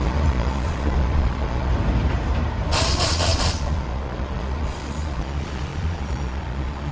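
KiHa 66 diesel railcars running at the platform: a steady low engine rumble, with a sharp burst of compressed-air hiss lasting about a second about three seconds in.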